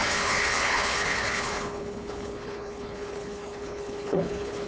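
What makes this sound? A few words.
dishwasher panel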